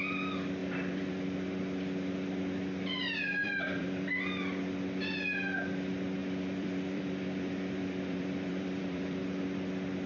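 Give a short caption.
Kitten meowing.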